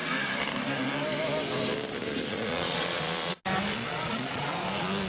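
Motocross dirt bike engines revving hard, their pitch rising and falling as the bikes ride the track. The sound cuts out for an instant a little past halfway.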